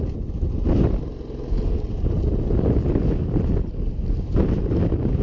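Quad bike and dirt bike engines idling, heavily overlaid by wind buffeting the microphone, with a brief lull about a second in.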